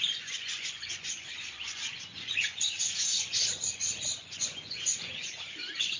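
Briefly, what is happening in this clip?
Budgerigars chirping and warbling without pause, a dense stream of short high chirps that swells and fades in loudness.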